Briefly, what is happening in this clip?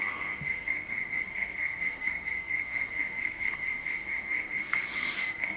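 A faint, steady high pitched trill, pulsing rapidly without a break, with a few faint clicks over it.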